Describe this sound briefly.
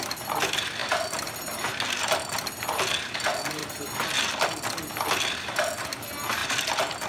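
Wooden handloom in steady use.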